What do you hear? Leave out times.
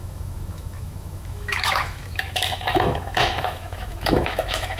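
A plastic drinking bottle being handled after a drink.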